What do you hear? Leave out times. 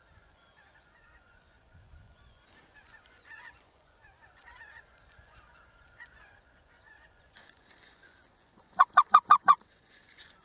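Geese honking.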